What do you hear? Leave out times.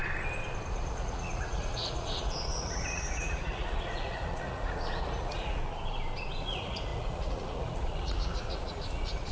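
Wild turkey gobbling faintly among calling songbirds, with several quick rising whistled notes from the songbirds.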